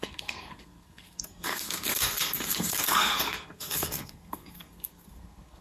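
Crinkly mooncake wrapper rustling and tearing as it is opened, mostly in a burst about one and a half to three and a half seconds in, with small clicks and taps around it.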